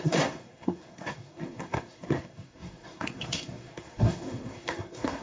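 Scissors cutting through packing tape on a cardboard shipping box, with crackling and scraping, then the box being handled and tipped open, with a single thump about four seconds in.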